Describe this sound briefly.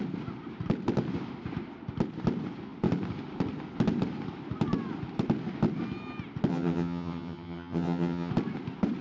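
Fireworks display in a rapid barrage.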